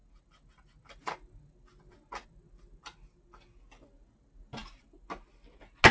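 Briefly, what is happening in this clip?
Paper and craft supplies being handled on a desk: scattered light rustles, taps and clicks.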